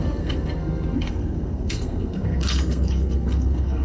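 Cooked blue crab shells being cracked and picked apart by hand, faint crackling with three sharper snaps in the second half.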